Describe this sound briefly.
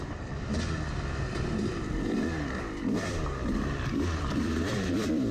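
Yamaha YZ250 two-stroke dirt bike engine, ridden on a dirt trail and revving up and down again and again, its pitch rising and falling with each twist of the throttle.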